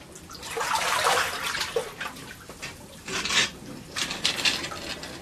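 Shallow water sloshing and splashing in irregular bursts as a long-handled hand net is pushed and swept through the flooded floor of a boat's hold.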